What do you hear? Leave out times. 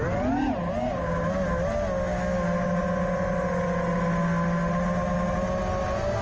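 FPV racing quadcopter's brushless motors (Emax Eco 2400KV on Azure props) whining, the pitch climbing and dropping again and again as the throttle is punched and chopped.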